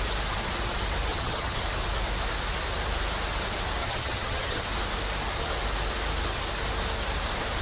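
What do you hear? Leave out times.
Steady hiss of TV static, brightest in the treble, with a low rumble underneath.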